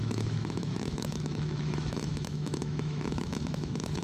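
Aerial fireworks going off in rapid succession, a dense run of bangs and crackles. A steady low hum runs underneath.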